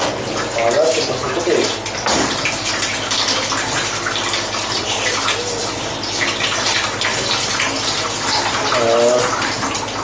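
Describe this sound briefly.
Whey trickling and splashing as fresh sheep's-milk curd is squeezed by hand into plastic cheese moulds, with occasional sharp knocks of hands and moulds on the table.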